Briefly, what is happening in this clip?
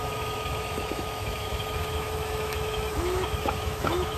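Small electric motors and gearboxes of a radio-controlled toy excavator whining as its arm lifts a toy truck. The whine switches on and off a few times with short slides in pitch.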